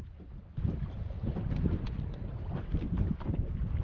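Wind buffeting the microphone on a small boat rocking in waves: a steady low rumble with water washing against the hull, starting suddenly under a second in.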